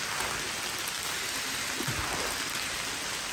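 Light rain falling on forest foliage: a faint, steady hiss with a few small ticks.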